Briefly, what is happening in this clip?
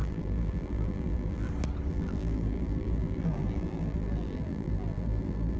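Steady, even hum of a diesel train idling at the platform.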